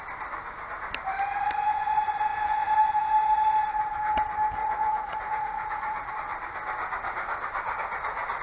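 Steam locomotive whistle blowing one long steady blast of about five seconds, over the rhythmic running sound of a train.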